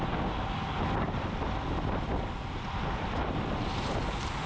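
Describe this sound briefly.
Steady, loud wind rushing over a bike-mounted action camera's microphone as it moves at race speed in a cycling pack.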